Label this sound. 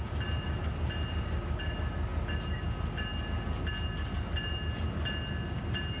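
freight train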